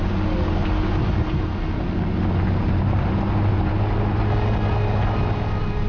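Jeep driving along a wet gravel road: steady low engine hum with tyre and road noise, and some wind on the microphone.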